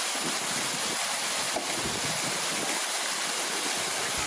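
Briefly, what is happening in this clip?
Waterfall: a steady, loud rush of falling water.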